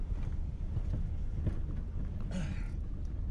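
Pickup truck (bakkie) climbing a steep dirt track: a steady low engine-and-road rumble with a few knocks from the rough ground and a short rasp about two and a half seconds in.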